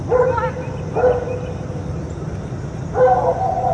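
A dog barking three times, the third bark drawn out longer than the first two.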